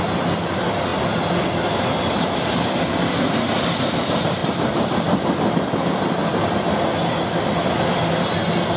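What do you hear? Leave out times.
A freight train of tank cars rolling past close by: a steady rumble of steel wheels on rail, with clicks as the wheels cross the rail joints.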